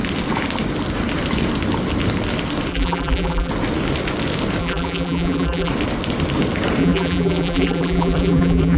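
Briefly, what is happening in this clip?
Heavy rain hissing and splashing steadily on a wet surface.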